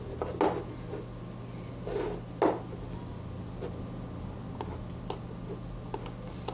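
Computer mouse clicks: two sharp ones, about half a second and nearly three seconds in, and a few fainter ticks, over a low steady electrical hum.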